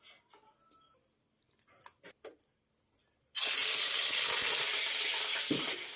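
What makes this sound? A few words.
wok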